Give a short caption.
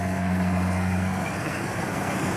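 Kubota DC-70 combine harvester's diesel engine and threshing machinery running steadily while it cuts rice, with a constant low engine hum under a broad mechanical rattle.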